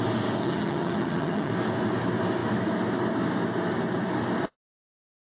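Steady whoosh of a DAKA 521FB wood furnace running with its two blower fans pushing air, with a faint steady hum in it; it cuts off abruptly just under four and a half seconds in.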